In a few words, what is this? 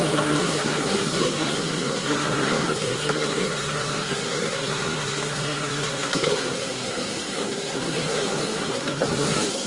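diesel engine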